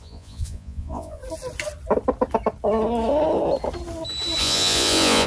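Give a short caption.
Hens clucking and calling in a coop.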